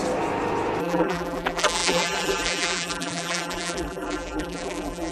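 A boat's engine hums, then about two seconds in a scuba diver drops off the side into the sea with a sudden splash. The splash is followed by a rush of frothing, churning water that slowly dies down.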